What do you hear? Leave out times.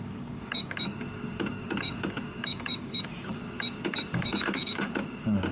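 Button clicks and short high beeps, many in pairs, from a Victor UX-Z11WMD micro component MD system as its tape buttons are pressed again and again, over the faint whirr and clicks of the cassette mechanism. The tape deck is failing to play, which the seller takes to mean it no longer reads tapes.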